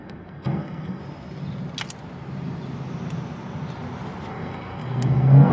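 Two sharp clicks, about a second in and again about two seconds in, as a flathead screwdriver pries at the airbag wiring connectors behind a steering wheel. Under them is the low steady hum of a nearby motor vehicle, which grows louder near the end.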